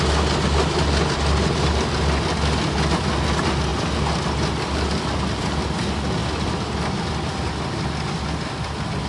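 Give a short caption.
Kubota DC-105X combine harvester running as it cuts rice, a steady engine hum under a rushing machinery noise.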